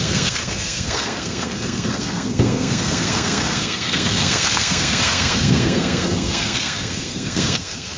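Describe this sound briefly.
Snow avalanche running.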